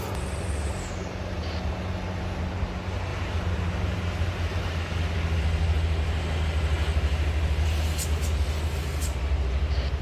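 Jet airliner engines heard from a distance, a steady low rumble with a faint hum that grows a little louder about halfway through.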